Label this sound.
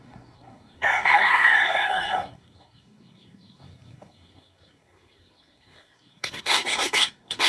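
file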